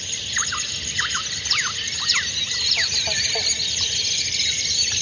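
A chorus of small birds chirping, many quick, sharp calls sliding downward in pitch and overlapping several times a second, over a steady high hiss.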